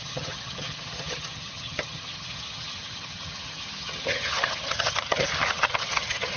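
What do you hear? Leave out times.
Small shellfish in their shells sizzling in a hot frying pan, with shells clicking and clattering against the pan as a spoon stirs them. The sizzle and clatter grow louder in several stretches.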